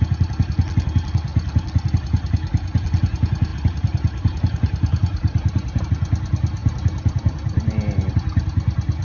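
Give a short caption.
Motorcycle engine running steadily at low speed.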